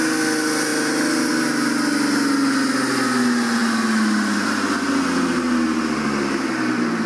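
Nissan GT-R R35's twin-turbo V6 running at about 4500 rpm through a Meisterschaft exhaust, loud and continuous, its pitch sliding slowly and steadily downward.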